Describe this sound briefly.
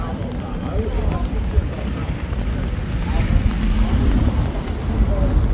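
Wet-street traffic.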